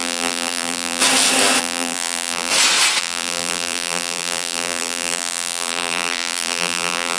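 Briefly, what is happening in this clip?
Automatic steel wire mesh welding machine running, its resistance welding heads firing across the mesh with a dense, irregular clatter and hiss.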